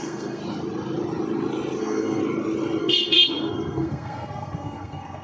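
Motor scooter riding along, a steady engine and road hum, with a short double horn beep a little over two and a half seconds in.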